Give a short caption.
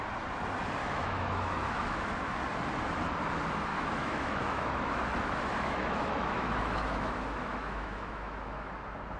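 Road traffic noise of cars driving: a steady noise of engines and tyres with a low rumble underneath.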